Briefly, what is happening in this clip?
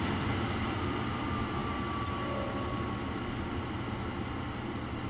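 A two-stage gas furnace's draft inducer motor starting up.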